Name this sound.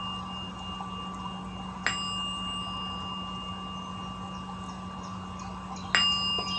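chime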